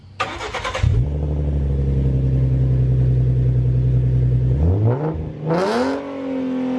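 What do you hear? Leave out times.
Ford Mustang's 3.7-litre V6 exhaust through a Rev9 aftermarket axle-back.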